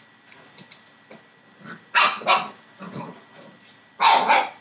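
Seven-week-old Entlebucher Mountain Dog puppies barking: two quick barks about two seconds in, a softer one just after, and another loud bark near the end, with faint small clicks before them.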